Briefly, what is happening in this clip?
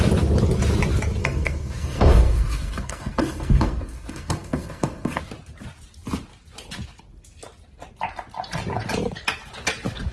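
A pit bull licking an empty stainless-steel tray clean.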